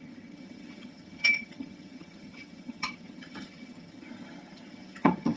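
A metal spoon clinking against a small glass dish, with single sharp clinks about one and a half seconds in and again about a second and a half later, and a few quieter clicks near the end.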